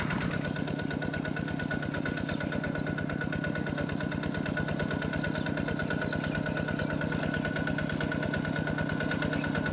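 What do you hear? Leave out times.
Kubota RT140 single-cylinder diesel engine of a two-wheel walking tractor running steadily under load as its cage wheels plow through wet paddy mud.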